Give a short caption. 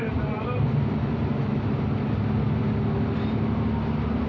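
Minibus engine and road noise heard from inside the cabin while driving.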